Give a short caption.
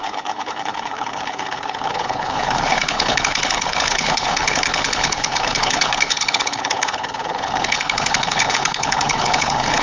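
Chisel scraping the rim of a spinning plywood disc driven by an old water-pump electric motor, truing the disc round.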